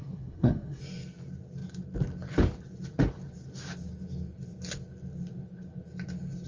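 A large roll of double-sided tape being handled on a cutting mat: a few light knocks and taps as it is picked up and set down, with soft rubbing as fingers pick at the tape's edge.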